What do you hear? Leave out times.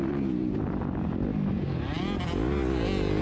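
2019 Yamaha YZ250F four-stroke single-cylinder motocross bike engine, revving up and down continually as the throttle is worked through corners and gear changes, pulling hardest about a quarter and about half way through.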